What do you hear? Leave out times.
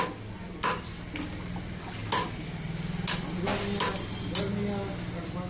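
Heavy butcher's knives chopping goat meat on a wooden log chopping block: about a dozen sharp chops at an uneven pace.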